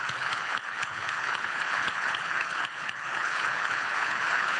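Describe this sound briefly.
Sustained applause from a large audience: a loud, steady wash of many hands clapping that starts right after a speech ends.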